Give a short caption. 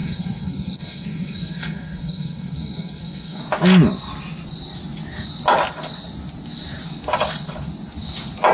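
Metal clicks and clinks of a hand wrench working on steel hydraulic fittings at a tractor loader's control valve.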